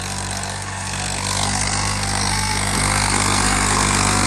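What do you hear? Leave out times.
Powertrac 434 DS Plus tractor's 39 hp diesel engine running steadily under load while pulling a disc harrow through the soil.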